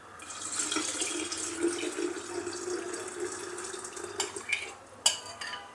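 Watery green-mango pulp poured from a glass bowl into a glass jug, a steady pour lasting about four seconds. It is followed by a few sharp clinks.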